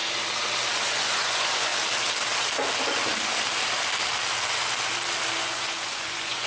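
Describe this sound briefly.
Onion and bell pepper pieces sizzling steadily in hot oil in a wok on high heat as they stir-fry.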